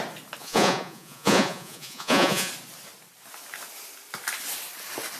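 Four hard demolition blows, one about every three-quarters of a second, each ringing on briefly before fading, followed by a few smaller knocks.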